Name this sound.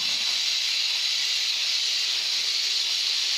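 hiss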